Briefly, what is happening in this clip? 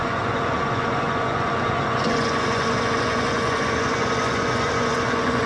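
Old turret lathe running and taking a roughing cut on a spindle.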